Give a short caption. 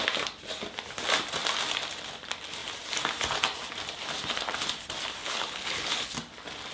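Newspaper crinkling and rustling as it is folded and pressed tightly around a bundle of fresh vegetables, in irregular crackles with short pauses between handfuls.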